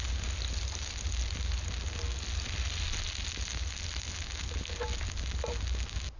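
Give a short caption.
Food frying in oil in a black cast-iron pan over a campfire, sizzling steadily while a wooden spatula stirs it, with scattered scrapes and taps on the pan.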